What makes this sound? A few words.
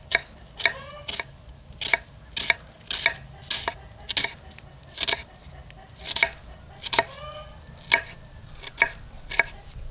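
knife chopping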